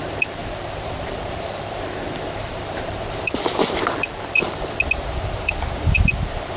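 Handheld Geiger counter (Gamma-Scout) ticking: short, sharp clicks at random intervals, each one a detected count, coming more often in the second half as the reading rises over radioactive uranium-mine spoil. A brief rustle and a low rumble, likely from handling or wind on the microphone, fall between them.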